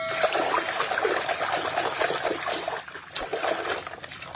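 Muddy water splashing and trickling in a plastic basin as a toy truck is swished and scrubbed by hand, an uneven run of small splashes. A short ringing tone sounds at the very start.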